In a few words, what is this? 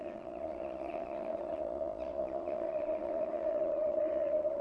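drone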